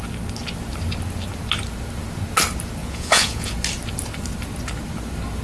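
Kitten lapping milk, a faint wet lapping with a few sharper clicks.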